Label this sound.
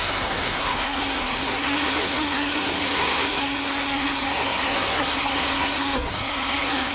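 car engine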